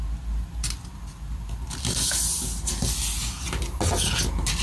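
Sheet of paper being folded and creased by hand: faint rustling and rubbing with a few light clicks, a little louder near the end.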